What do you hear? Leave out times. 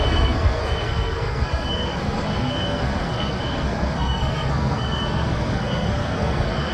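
Vehicle reversing alarm sounding a steady series of short high beeps, over a low rumble of traffic with a few louder knocks.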